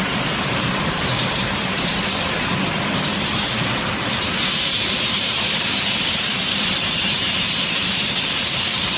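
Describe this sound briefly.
Steady running noise of a bottled-water washing, filling and capping line and its bottle conveyors, an even mechanical rush with a hiss.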